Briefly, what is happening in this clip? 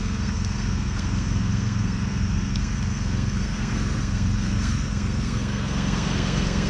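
Creek water running over a shallow rocky riffle, a steady rush.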